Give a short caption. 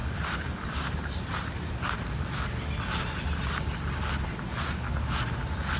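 Insects chirring in one steady, high-pitched drone.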